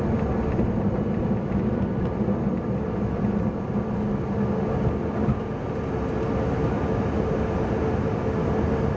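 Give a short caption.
Cabin noise of a Bombardier CRJ900 regional jet at takeoff thrust, heard from a window seat: a steady low rumble with several steady whining tones from its two rear-mounted GE CF34 turbofans, running through the takeoff roll, liftoff and initial climb.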